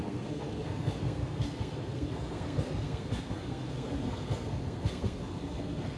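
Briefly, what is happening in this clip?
Sydney Trains Waratah (A set) double-deck electric multiple unit running past close along the platform, with a steady running noise and a faint hum, broken by irregular wheel clicks over rail joints.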